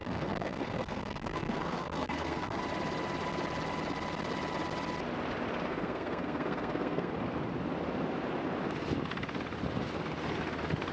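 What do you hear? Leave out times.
Navy Seahawk-type helicopter's rotor and turbine noise, a steady heavy whir, changing abruptly several times as the footage cuts between shots.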